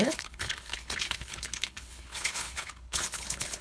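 Clear plastic bag crinkling irregularly as it is handled and moved, with a short pause about three seconds in.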